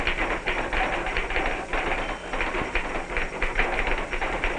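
Rapid, continuous clatter of typewriter keys, an unbroken run of quick irregular clicks.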